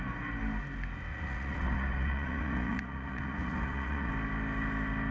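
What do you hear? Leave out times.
Polaris RZR side-by-side's engine revving up and down as it is driven through deep snow, the pitch rising and falling repeatedly with the throttle.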